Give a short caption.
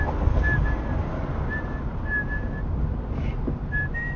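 A tune whistled in short notes with a few pauses, over the steady low rumble of a car driving, heard inside the cabin.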